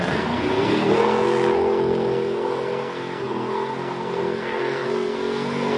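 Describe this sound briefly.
Pickup truck engine revved up and held at high revs during a burnout, its rear tires spinning.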